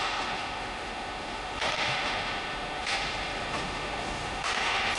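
Steady murmur of a large badminton hall with a few sharp knocks. The two close together near the end are the serve and the return as a doubles rally starts, rackets striking the shuttlecock.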